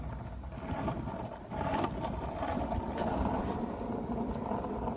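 Skateboard wheels rolling on a paved path: a steady rolling rumble with a few sharp clicks.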